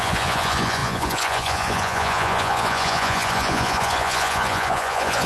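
Wind buffeting the microphone over choppy sea water sloshing and lapping, a steady rushing noise with no engine tone.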